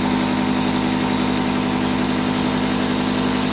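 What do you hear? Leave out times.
An engine idling steadily: a constant hum with a strong low pitch that does not change.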